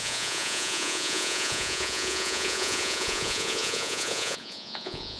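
Tap water running hard from a faucet into a plastic pitcher of yellow electrolyte mix in a stainless steel sink, filling it; the water shuts off abruptly about four seconds in.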